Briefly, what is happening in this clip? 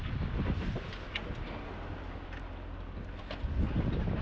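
Wind buffeting the microphone on a boat's open deck.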